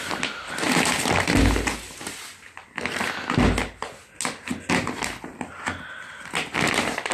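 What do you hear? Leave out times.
Plastic packaging crinkling and rustling in irregular bursts as a parcel is unboxed by hand.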